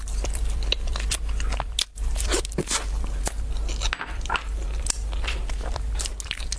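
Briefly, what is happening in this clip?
Close-miked biting and chewing of a fried pastry.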